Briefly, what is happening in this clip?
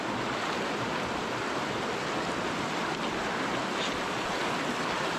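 Rushing river water, the Virgin River's current, as a constant unbroken noise.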